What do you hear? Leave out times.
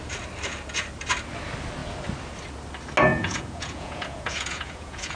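Small steel parts clinking as cone washers and nuts are fitted by hand onto the studs of a Toyota solid-axle knuckle's top kingpin bearing cap.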